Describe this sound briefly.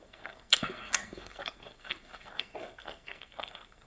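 Close-miked chewing and crunching of a toasted sujuk and döner sandwich, with many small crackling bites.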